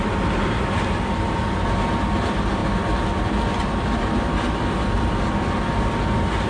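Steady room background noise: a low hum and hiss with a faint, thin whine held at one pitch.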